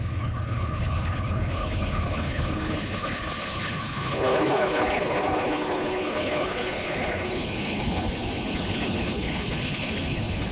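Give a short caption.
A CSX diesel freight locomotive approaches and passes at speed with its engine rumbling and its multi-note air horn sounding.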